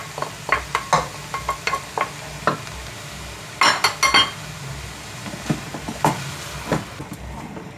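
Wooden spoon tapping and scraping grated carrot out of a glass bowl into a metal pot, then stirring it into shredded chicken, with many short knocks and clinks and a loud cluster of clinks about four seconds in.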